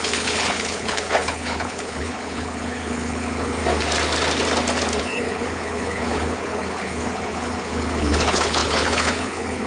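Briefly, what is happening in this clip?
Rottne H14 harvester's diesel engine running steadily under hydraulic load while the SP 561 LF harvester head works a stem.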